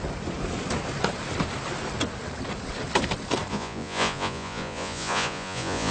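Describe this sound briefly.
Wind buffeting the microphone over rushing, splashing water from a windsurfer planing across choppy sea, with a run of sharp slaps and knocks.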